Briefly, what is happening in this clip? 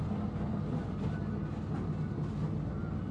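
Boat engine running steadily with a low, even drone.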